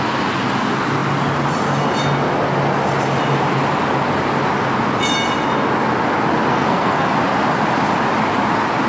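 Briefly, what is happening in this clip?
Steady road traffic noise from cars passing on a multi-lane road beside the underpass.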